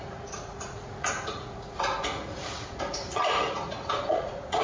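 Two automotive relays shaken together in the hand, their plastic cases clicking against each other in irregular ticks.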